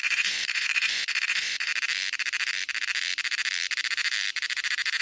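Cicada calling: a loud, steady, high-pitched buzz of very rapid pulses.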